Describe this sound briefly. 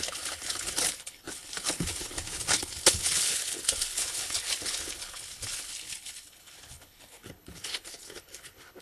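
Plastic shrink-wrap film being cut and peeled off a cardboard power-supply box, crinkling and crackling.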